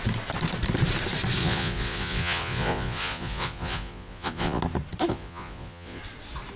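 Rustling and scattered sharp clicks and knocks from a camera being handled and moved. The rustling is heaviest in the first couple of seconds, and the clicks thin out towards the end.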